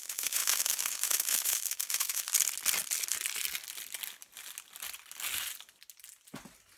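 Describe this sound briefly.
Clear cellophane wrapper of a 2018 Topps Update baseball card cello pack crinkling as it is torn open and peeled off the stack of cards.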